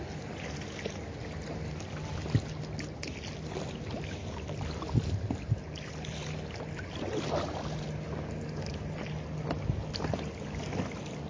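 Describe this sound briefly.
Lake water lapping and splashing against the hull of an inflatable kayak, with irregular small knocks and splashes and wind on the microphone. A faint steady low hum runs underneath.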